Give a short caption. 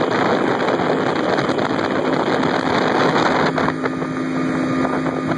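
Bass boat's outboard motor running steadily at speed, a constant engine drone under wind rushing over the microphone.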